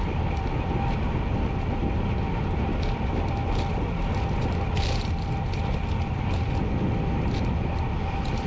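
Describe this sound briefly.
Wind rushing over an action camera's microphone while cycling at speed: a steady low rumble, with a faint steady whine and scattered light ticks from the road and bike.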